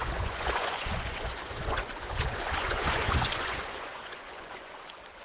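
Water splashing and sloshing as a fish thrashes at the surface, with a run of small slaps, then fading out near the end.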